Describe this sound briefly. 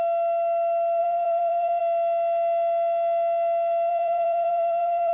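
Federal Signal Thunderbeam (RSH-10) outdoor warning siren, its reflector disc broken, sounding the steady alert signal: one loud, unwavering tone with strong overtones, holding the same pitch throughout.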